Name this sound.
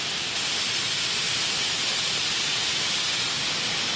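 pulling tractor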